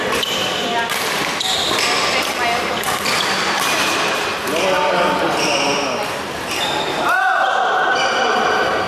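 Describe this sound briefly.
Badminton doubles rally: repeated sharp racket strikes on the shuttlecock and squeaks of shoes on the hall floor, with a background of voices in a large sports hall.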